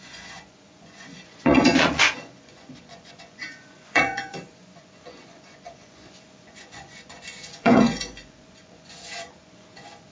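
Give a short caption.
Hand work marking out a steel plate on a wooden workbench: felt-tip marker strokes and scraping along a steel rule, light clicks of metal tools, and two heavier knocks as the plate or a tool is set down on the bench.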